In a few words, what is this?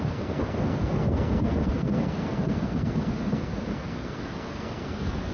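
rumbling noise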